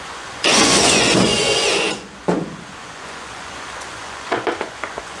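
Cordless drill driving a 65 mm roofing screw down through the drawer unit's foot bracket into the ute tray. The motor whirs for about a second and a half, its pitch wavering, then stops suddenly. A knock follows, then a few light metallic clicks near the end.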